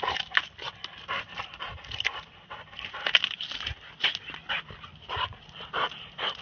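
Dog panting hard while gnawing and tearing at the bark and wood of a split cedar trunk, with frequent short, sharp cracks and crunches, several a second.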